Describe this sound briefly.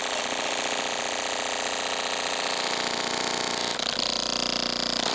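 Audio System Radion 12-inch subwoofer driver played hard in free air, without an enclosure, as it is overdriven to blow it: a loud, harsh, distorted buzz and rattle from the flapping cone.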